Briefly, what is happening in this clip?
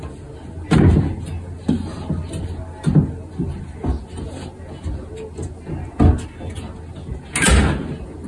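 Frame pieces of a Dynaudio Studio Series LCR in-wall speaker being pressed and fitted into a wall cutout by hand: a string of separate knocks and clacks.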